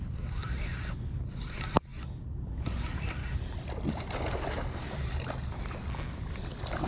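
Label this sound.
surf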